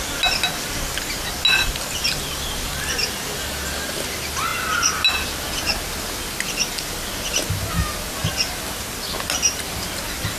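Metal spoon clinking against a ceramic bowl while eating: a handful of sharp, ringing clinks spaced a few seconds apart, with the loudest near five and a half seconds in.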